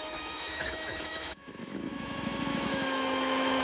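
Electric hand mixer running, its beaters whipping heavy cream in a stainless steel bowl: a steady motor whine. It breaks off briefly about one and a half seconds in, runs again, and near the end falls in pitch as the mixer is switched off.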